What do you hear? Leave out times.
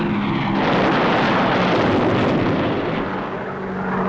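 Propeller fighter plane engines droning steadily on an old film soundtrack.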